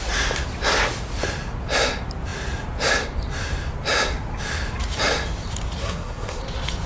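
A man breathing heavily, one loud breath about every second.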